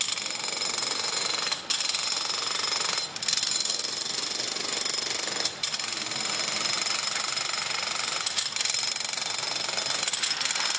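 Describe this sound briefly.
Handheld power impact tool used on the railroad track, hammering rapidly and continuously.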